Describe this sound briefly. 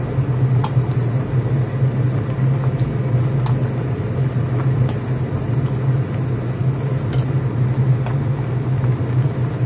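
Soup bubbling at a rolling boil in a steel pot, with scattered sharp pops from bursting bubbles, over a steady low hum.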